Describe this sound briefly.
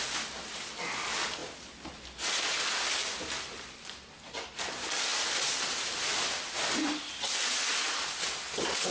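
Bubble wrap and plastic sheeting crinkling and rustling in irregular bursts as it is pulled off a new bucket race seat and bunched up.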